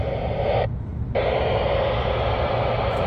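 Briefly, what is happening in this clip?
Hissing static from a Realistic PRO-43 handheld scanner's speaker, tuned slightly off the ISS slow-scan TV downlink, so no clean signal is coming through.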